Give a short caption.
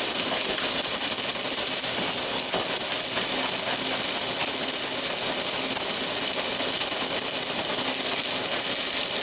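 Sliced mushrooms sizzling in butter in a stainless steel skillet, a steady frying hiss. A few scattered light knocks sound over it.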